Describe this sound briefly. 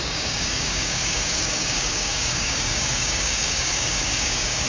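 Glass furnace burners and blowers running with a loud, steady roar.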